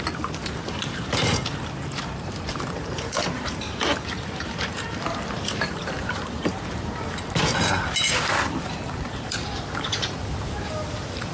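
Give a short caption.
Spoon and fork clicking and scraping against a plate during a meal, in scattered separate knocks, a few of them louder.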